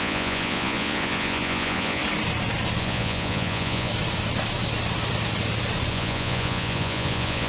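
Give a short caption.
Sawmill machinery running steadily without cutting, with a constant low hum while a log is loaded onto the carriage.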